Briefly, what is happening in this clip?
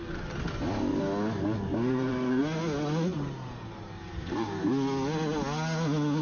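Two-stroke Honda motocross bike's engine revving hard as it is ridden around a dirt track, the pitch climbing through each gear and dropping on shifts and when the throttle is rolled off, over and over.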